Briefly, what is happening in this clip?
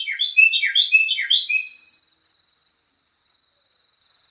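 Carolina wren singing.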